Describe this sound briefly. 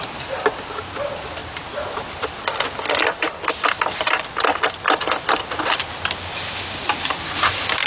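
A long screwdriver prying at the edge of a Ford Fiesta's stuck valve cover: irregular sharp clicks, taps and scrapes of metal on the cover, coming in runs. The cover stays stuck even with all its bolts out.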